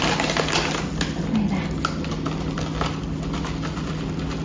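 Plastic pouch of seasoned seaweed flakes crinkling, with scattered light clicks and taps as the flakes are shaken out over a plastic bowl of rice.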